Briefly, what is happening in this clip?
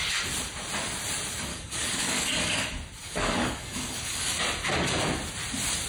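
Rummaging and handling noises: irregular rustling and light knocks as a bag is fetched.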